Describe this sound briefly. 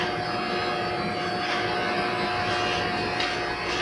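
Cordless electric pet hair clipper running with a steady motor hum as it trims a dog's face fur, with a few faint clicks.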